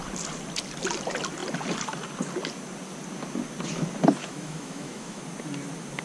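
Kayak moving through calm creek water: soft water sounds along the hull with scattered light taps and knocks, the loudest about four seconds in.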